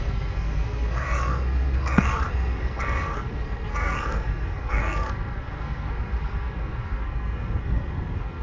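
A crow cawing five times, about one caw a second, over a steady low rumble.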